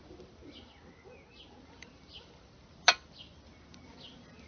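A small bird chirping repeatedly, short high chirps about once a second. One sharp clink of a metal spoon comes about three seconds in.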